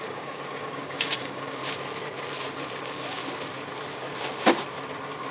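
Rummaging through a boat's storage compartment: a few faint rustles and knocks, the loudest about three-quarters of the way through, over a low steady hum.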